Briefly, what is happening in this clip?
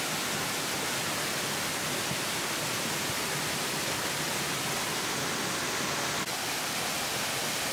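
Waterfall cascading over rocks in full rainy-season flow: a steady, even rush of water.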